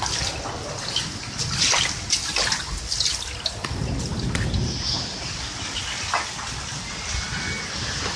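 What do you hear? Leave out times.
Heavy rain on a wet concrete slab and bricks.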